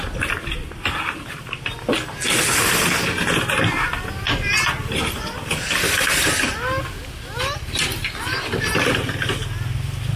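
Building-site work on a concrete-block house: scattered knocks and scrapes of buckets and tools as concrete is passed up a ladder, with faint voices. A low steady hum comes in about three seconds in, and repeated short rising chirps, like a bird's or a chick's, run through the second half.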